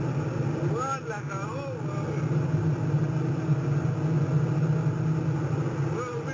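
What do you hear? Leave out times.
A steady, low vehicle engine drone at constant speed throughout, with people talking and a short laugh over it.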